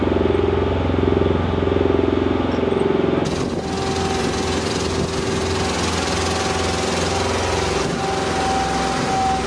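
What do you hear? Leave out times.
Engine of a bomb-loading lift truck running steadily. Its pitch and level change abruptly several times.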